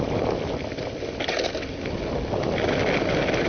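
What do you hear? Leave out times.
Mountain bike rolling fast down a rough dirt and stone moorland trail: tyres crunching over gravel and the bike rattling over bumps.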